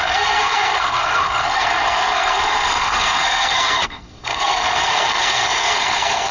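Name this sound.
RC tank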